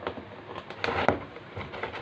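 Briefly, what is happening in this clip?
Clear plastic packaging rustling and crinkling in irregular bursts as it is handled and unfolded, over a steady background hiss.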